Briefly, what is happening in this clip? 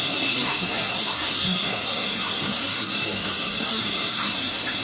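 Steady drone of small palm oil mill machinery, with several constant high whining tones over a rushing noise.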